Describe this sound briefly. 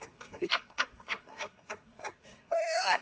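A woman laughing hard in quick repeated bursts.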